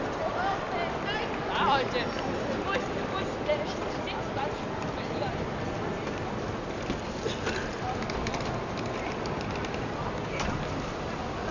Meret Oppenheim-Strasse, Basel, Schweiz - Bahnhof SBB
Soundwalk from main entrance Centralbahnplatz past a playing band across the platform access gallery, listening to an announcement, on to the south entrance of the station. (Zoom H6, MS Microphone)